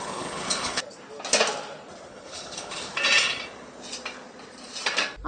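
Steel crowd-control barricade rattling and scraping on the ground as it is dragged and swung into place, with several sharp metal clanks.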